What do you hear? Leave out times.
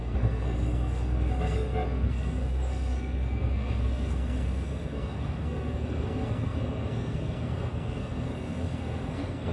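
Diesel railcar running along single-track line, heard from inside at its rear end: a steady low engine drone under wheel-on-rail noise.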